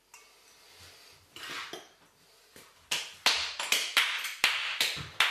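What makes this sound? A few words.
kitchen ware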